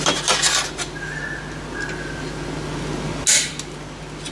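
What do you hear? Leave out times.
Flush cutters snipping the protruding stems off small shop-made aluminium rivets: several separate sharp metallic snaps and clinks.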